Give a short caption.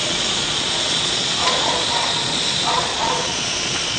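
Steady hiss from a gas burner heating a beaker water bath.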